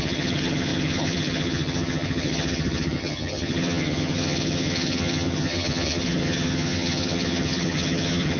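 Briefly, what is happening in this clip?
Motorcycle engine running steadily while the bike is ridden.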